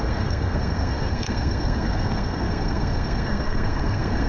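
Wind rumbling on the microphone, with a single sharp click about one and a half seconds in.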